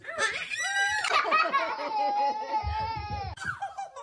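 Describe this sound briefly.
A young child laughing and squealing.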